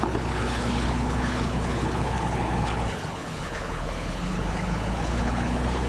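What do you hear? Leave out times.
Heavy diesel engines running steadily: an SDLG wheel loader working rock, with dump trucks nearby.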